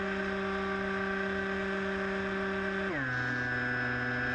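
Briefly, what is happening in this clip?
Brushless electric motor and propeller of a Skywalker 1680 RC plane in flight, a steady whine.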